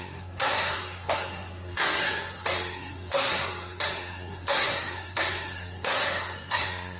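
Hand hammer striking a tool set in a truck radiator's hose neck: steady, evenly spaced blows, about one and a half a second, each ringing briefly.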